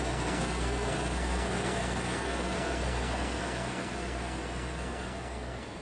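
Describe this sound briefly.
JR East KiHa 110 series diesel railcar pulling away from the platform: its diesel engine drones low and steady over wheel-and-rail noise, fading gradually as it moves off.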